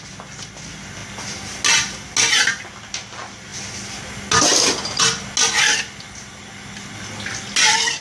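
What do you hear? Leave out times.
Metal spatula scraping and clanking against a steel wok in a string of short, separate strokes.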